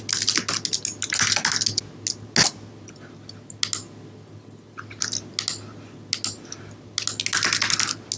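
Typing on a computer keyboard: quick runs of keystrokes with short pauses between them. A single sharp click a little under two and a half seconds in is the loudest sound.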